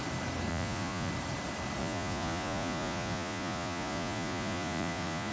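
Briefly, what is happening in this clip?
Water jetting high out of a broken water line at the roadside and spilling across the pavement: a steady rushing hiss that does not change.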